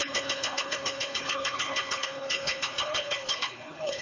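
Hibachi chef's metal spatula and fork clacking rapidly and evenly on the teppanyaki griddle, about seven clacks a second, stopping near the end. A steady high tone runs underneath.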